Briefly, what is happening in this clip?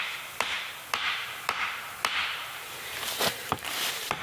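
An axe repeatedly striking the top of an upright wooden pole to drive it into the ground as a stake.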